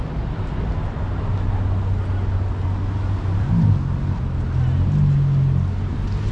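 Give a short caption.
Steady low engine hum over a rumbling outdoor background.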